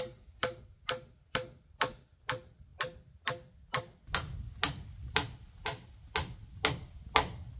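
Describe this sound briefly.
Steel hammer driving a long nail into a log stair step.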